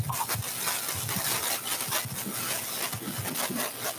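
Audience noise in a large hall: a dense patter of small clicks over a low murmur of voices.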